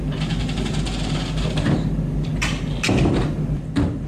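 Wooden restroom door swinging shut, with a few light knocks, a heavier thud about three seconds in and a click about a second later.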